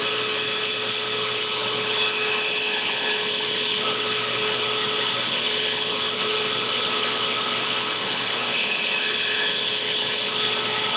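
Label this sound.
power tools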